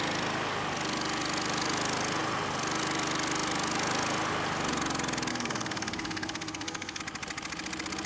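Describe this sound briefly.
Single-cylinder Briggs & Stratton lawn mower engine running steadily after ten months of sitting, with a moldy carburetor and stale gas.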